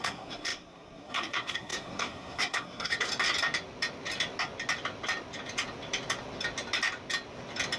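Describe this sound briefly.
Runs of quick metallic clicks and clanks from a wrench turning the threaded stud levelling adjusters under a steel welding-table top.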